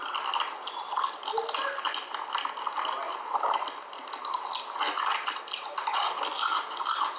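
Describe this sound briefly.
Close mouth sounds of chewing dry cornstarch: a dense, continuous crackling and squeaky crunching as the powder is worked in the mouth.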